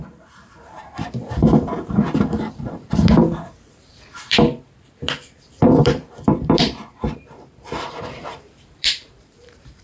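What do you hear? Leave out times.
Fidget toys, among them a silicone pop-it, handled and pressed: irregular clusters of knocking and rubbing, with single sharp pops between them.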